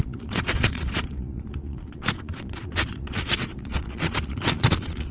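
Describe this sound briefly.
Magnetic X-Man Shadow V1 M 6x6x6 speedcube, lubed with Silk, being turned fast by hand mid-solve: rapid bursts of plastic clicking and clacking from the layers, with short pauses between bursts.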